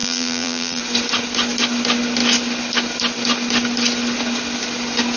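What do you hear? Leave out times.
Kitchen knife slicing baby portobello mushrooms on a cutting board.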